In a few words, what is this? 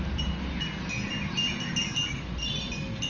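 chimes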